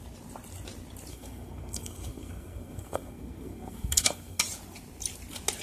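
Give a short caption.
Close-up chewing of food with small mouth clicks.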